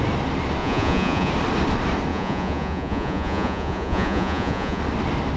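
Steady rush of wind over a motorcycle rider's helmet microphone at road speed, with a low engine drone beneath.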